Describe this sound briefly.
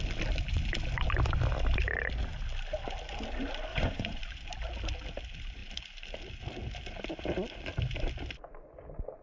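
Underwater audio of a diving camera: muffled water noise against the housing with a low rumble and scattered clicks and knocks.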